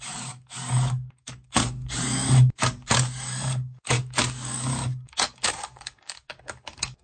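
Milwaukee M12 Fuel cordless impact driver backing the cover bolts out of a Stihl MS 260 chainsaw. It comes in several whirs of half a second to a second each, its pitch rising and falling, then a quick run of short trigger blips near the end.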